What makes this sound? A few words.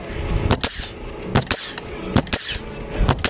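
nail gun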